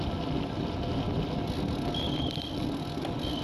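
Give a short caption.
Wind buffeting the microphone of a camera riding on a racing bicycle at about 40 km/h, mixed with tyre and road noise: a loud, steady rumble.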